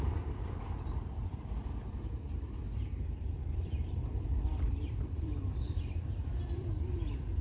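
Birds chirping several times over a steady low rumble, with the chirps mostly in the second half.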